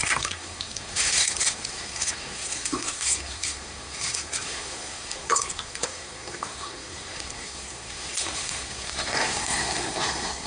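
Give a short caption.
A stainless steel camping cup clinks sharply several times and is rustled about as it is set up over wood shavings.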